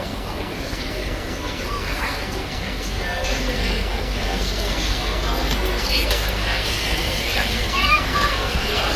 The Leas, Folkestone, Regno Unito - GG FolkestoneLeasTerrace 190524-h13-35
May 24th 2019, h 13:35. Standing on Folkestone Leas Terrace, short walking around, then walking east. Binaural recording Soundman OKMII
Folkestone, UK, May 2019